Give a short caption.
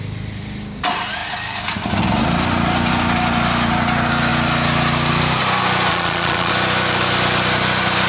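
Predator 7000/8750-watt portable generator's single-cylinder engine starting by remote.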